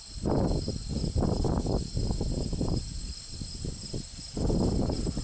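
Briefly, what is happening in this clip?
Wind buffeting the microphone in irregular gusts.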